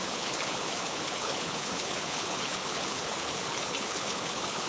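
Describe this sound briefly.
Steady, even hiss like light rain or static, with a few faint light clicks.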